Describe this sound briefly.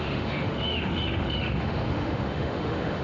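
Steady wind noise on the microphone, with faint distant birds chirping.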